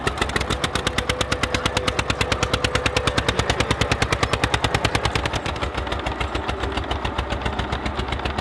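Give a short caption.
1950 Allgaier A22's single-cylinder diesel engine chugging with a fast, even exhaust beat while it pulls a two-furrow plough.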